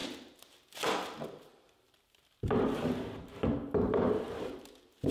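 Dull knocks on a painted wooden stair as a peel-and-stick carpet tile is pressed and knocked down onto the tread: one at the start, one about a second later, then several more close together through the second half.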